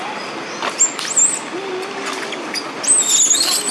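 High-pitched animal squeals: a couple of short ones about a second in and a louder run of them near the end, with a lower hoot-like call in between.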